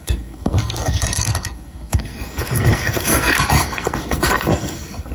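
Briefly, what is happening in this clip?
Hands handling a Hot Wheels die-cast toy car and its cardboard packaging: irregular small clicks and scrapes.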